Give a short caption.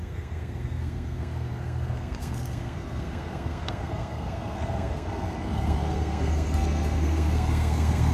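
Road traffic: a steady low hum.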